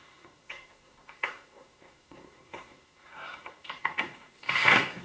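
Scattered light clicks and taps as a cordless drill's bit is set and moved against plywood, with one brief louder noise near the end.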